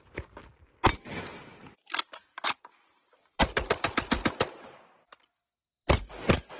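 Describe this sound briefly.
Gunshots from an AK-pattern rifle fired at close-range steel targets.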